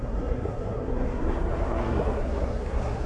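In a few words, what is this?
wind and traffic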